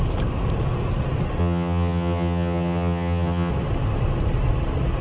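Steady low rumble of a car driving on a snow-covered road, engine and tyre noise heard from inside the cabin.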